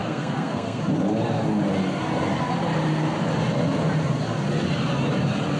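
Car engines running at a drag-racing meet, with a steady low drone and some revving, mixed with voices.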